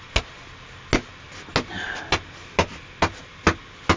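A run of faint, sharp clicks at about two a second, coming slightly faster toward the end, over near silence.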